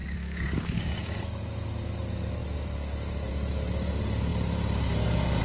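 1985 Honda ATC70 three-wheeler's small single-cylinder four-stroke engine running at a steady pitch, getting gradually louder.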